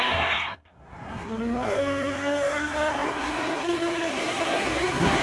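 An engine revving up over about a second, then running high with its pitch slowly falling, with a brief whoosh about five seconds in.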